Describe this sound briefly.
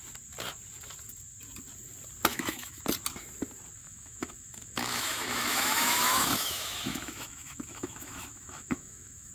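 A handheld power tool run in short bursts.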